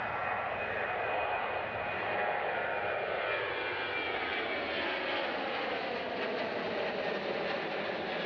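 Jet airliner's engines running as it passes close by, a loud steady rush with high whining tones that slide down in pitch as it goes past.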